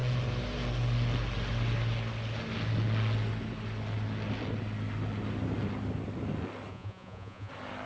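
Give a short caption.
Avro Lancaster bomber's four Rolls-Royce Merlin V12 piston engines droning as it flies past.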